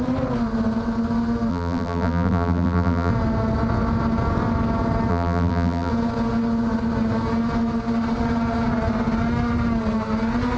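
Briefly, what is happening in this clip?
MJX Bugs 3 quadcopter's four brushless motors and propellers running in flight, a steady hum whose pitch wavers slightly as the throttle changes.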